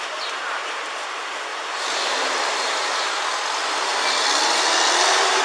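Street traffic noise: a passing vehicle's tyre and engine noise swells about one and a half seconds in and fades near the end.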